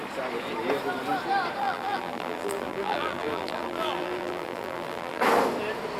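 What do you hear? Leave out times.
Indistinct chatter of people at a rugby ground, heard from a distance.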